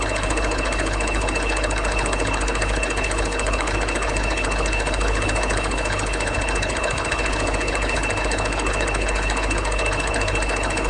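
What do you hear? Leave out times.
ELMO F-120 film projector running: a fast, steady mechanical clatter from its film-advance mechanism over the hum of its motor and fan, with a thin steady high whine.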